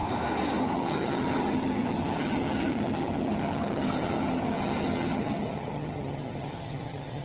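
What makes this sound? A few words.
train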